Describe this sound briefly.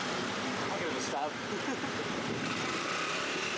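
Motorcycle engine running, a loud steady noise with faint voices of people talking behind it.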